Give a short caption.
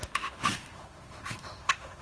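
Boxer dog panting while pushing a rubber ball around on asphalt, with scattered short knocks and scrapes.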